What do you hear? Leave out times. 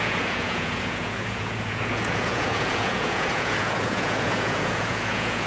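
Small, closely spaced Gulf of Mexico waves breaking and washing up the sand at the water's edge.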